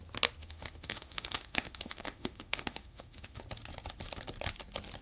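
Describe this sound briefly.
Plastic Swedish Fish candy bag being handled and squeezed by fingers close to the microphone, giving a run of irregular, crisp crinkles.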